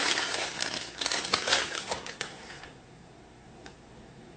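Packaging wrapper crinkling and rustling in the hands as a bar of soap is unwrapped, a quick run of crackles that stops about three seconds in, leaving quiet room tone.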